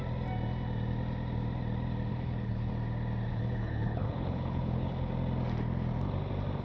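Suzuki GSX-S1000's inline-four engine running steadily on the move, with a steady rush of wind and road noise; the engine note wavers briefly about halfway through.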